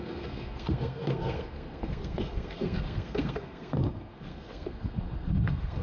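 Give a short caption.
Cardboard shipping box being opened with scissors: tape slit, flaps pulled back and the cardboard scraping and crackling in scattered handling noises.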